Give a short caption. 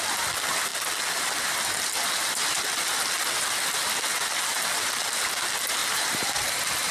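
Heavy monsoon rain falling steadily.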